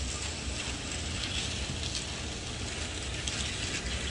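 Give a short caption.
N scale model train running on the track.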